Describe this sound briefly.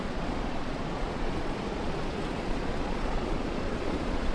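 Loud, steady rush of water from a mountain waterfall and its stream.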